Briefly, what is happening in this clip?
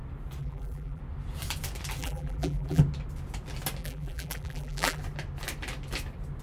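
Plastic packaging crinkling and rustling in irregular short crackles as gloved hands unwrap a sealed vault pack and handle a card in a hard plastic case, with a steady low hum underneath.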